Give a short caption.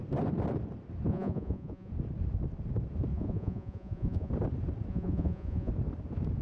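Strong, gusty wind buffeting the microphone: a continuous low rumbling rush that swells and eases with each gust.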